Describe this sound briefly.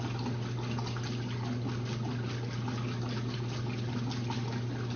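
Washing machine running: a steady motor hum under the even rush of water moving in the machine.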